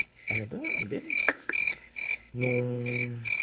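Frogs calling, a short high note repeated about twice a second, steady throughout. A man's voice makes drawn-out wordless sounds in between.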